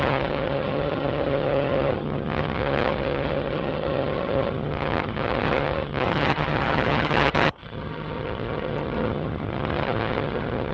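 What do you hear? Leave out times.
Brushless outrunner motor and two-blade slow-fly propeller of an FPV model plane whining steadily in flight, heard from on board.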